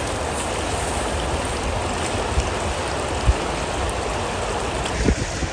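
Steady rushing wash of sea surf, a continuous noise with no pitch, with one brief knock about three seconds in.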